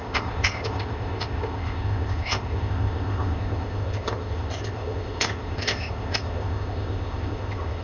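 Steady low hum of a running workshop machine, with sharp metallic clinks of metal tools or parts handled on a lathe. There are three clinks right at the start, one about two and a half seconds in, and three more between about five and six and a half seconds.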